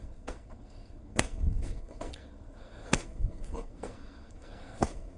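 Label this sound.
medicine ball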